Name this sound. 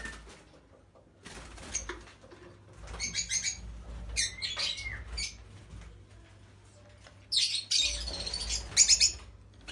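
lovebird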